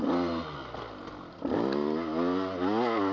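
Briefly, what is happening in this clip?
Dirt bike engine revving up and falling back again and again as the throttle is worked on rough ground, with scattered knocks and clatter from the bike.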